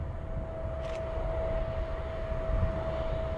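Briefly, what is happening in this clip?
NOHAB MY class diesel locomotive, with its EMD two-stroke engine, approaching from a distance at the head of a freight train.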